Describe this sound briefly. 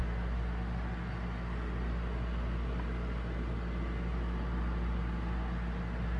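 Canister filter running, drawing water through a newly fitted surface skimmer: a steady low hum with an even hiss.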